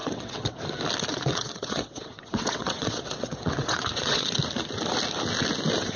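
Packaging crinkling and tearing as a cardboard shipping box is opened, in irregular rustles with many small clicks and snaps.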